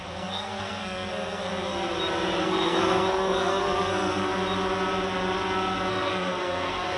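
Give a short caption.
RC Timer S1100 octocopter's eight electric motors and propellers whining in hover, a steady multi-tone hum whose pitch dips and recovers several times as the motor speeds change.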